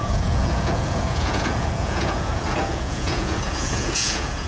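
Loaded dump truck's diesel engine running in a low, steady rumble as the truck creeps forward. A single sharp knock comes about four seconds in.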